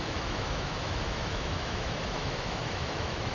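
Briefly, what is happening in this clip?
A mountain stream rushing over rocks and pouring into a pool, a steady rush of white water.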